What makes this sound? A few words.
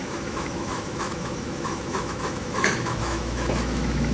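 hum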